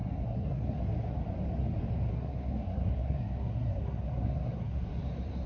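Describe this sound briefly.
A steady low rumble of background noise, with no distinct knocks or clanks.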